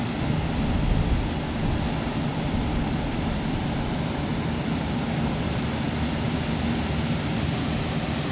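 A large group of electric fans (box fans, pedestal, table and floor fans) running together: a steady, even rush of air with a faint low hum underneath.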